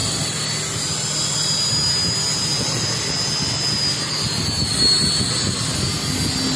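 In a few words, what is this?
angle grinder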